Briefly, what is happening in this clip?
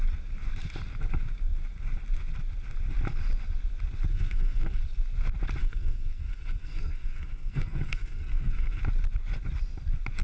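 Mountain bike running fast down a rough dirt and rock trail: a heavy rumble of tyres and wind on the microphone, with frequent clicks and rattles from the bike as it hits bumps.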